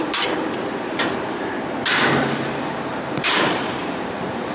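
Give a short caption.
Footsteps on a container gantry crane's steel grating walkway.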